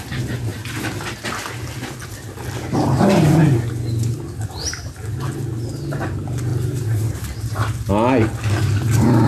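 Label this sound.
dog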